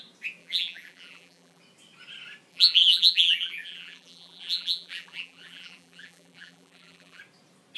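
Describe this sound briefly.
Female red-whiskered bulbul calling.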